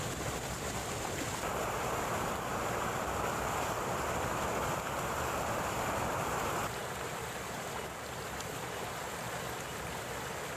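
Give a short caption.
Water rushing and splashing down a small rocky waterfall and stream: a steady, noisy rush whose tone changes abruptly several times.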